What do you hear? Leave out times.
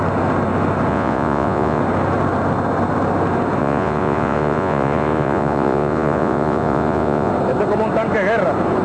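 Engine of a moving vehicle running steadily as it drives along, a continuous even drone with no change in pace, and faint voices now and then.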